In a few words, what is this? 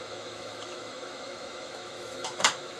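tap water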